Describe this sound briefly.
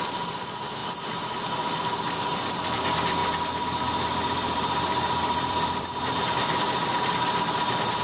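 CNC milling machine cutting aluminum with a small end mill under flood coolant. It gives a steady high-pitched cutting note over a strong hiss.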